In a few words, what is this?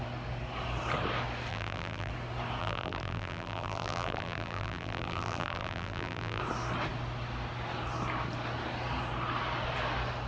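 steam iron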